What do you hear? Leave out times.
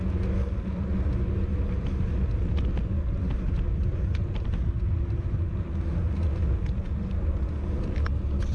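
Wind buffeting the microphone of an action camera clamped to a bicycle handlebar while riding, a loud, steady low rumble.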